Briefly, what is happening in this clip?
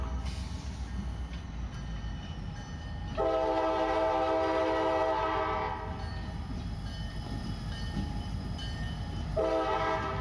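CSX freight train's diesel locomotive sounding its air horn for a grade crossing: a series of long and short blasts, each a chord of several notes, over the low rumble of the engine and wheels.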